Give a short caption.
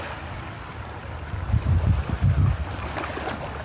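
Small waves lapping and washing onto a sandy shore.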